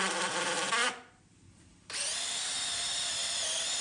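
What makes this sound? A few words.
cordless drill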